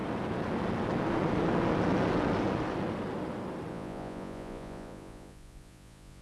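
Loud, steady rushing noise that swells and then drops away about five and a half seconds in, leaving a faint low hum.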